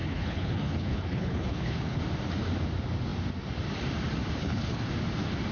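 Surf breaking and wind buffeting the microphone, under a low steady drone of distant racing powerboat engines that weakens a little past halfway.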